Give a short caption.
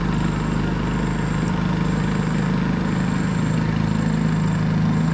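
A small engine running steadily at idle, with an even, unchanging low hum, and a faint high-pitched tone coming and going above it.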